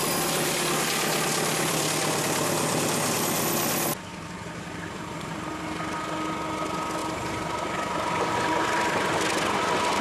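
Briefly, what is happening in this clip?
Train noise from a passing train. After a cut, a CC 201 diesel locomotive approaches, its running noise growing steadily louder.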